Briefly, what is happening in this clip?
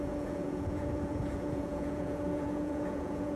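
Merseyrail electric train standing at an underground platform with its doors open, a steady hum with a few held tones.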